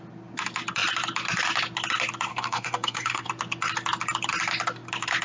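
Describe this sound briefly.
Continuous fast typing on an Atreus62 mechanical keyboard with Gateron Red linear switches and PBT keycaps: a dense clatter of keystrokes, broken by three brief pauses.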